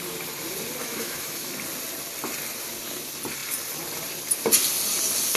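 Thick curry with moong dal fritters simmering and bubbling in a steel pan while a spoon stirs through it, with a sharp knock about four and a half seconds in.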